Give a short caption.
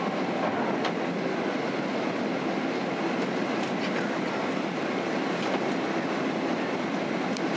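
Cabin noise inside a Boeing 767-300 airliner on approach with its flaps extended: a steady roar of airflow and engines, heard from a seat over the wing.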